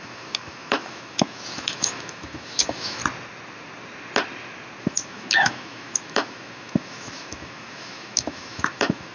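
Irregular sharp clicks of a computer mouse, well over a dozen, some in quick pairs, with near silence between them.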